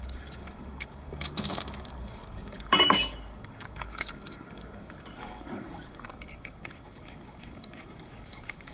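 Small metallic clicks and clinks of a socket ratchet and extension being worked on the bolts of a Yamaha YBR 250 front brake caliper, with one louder, brief metal clatter about three seconds in.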